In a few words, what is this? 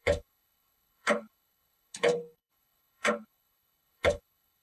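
clock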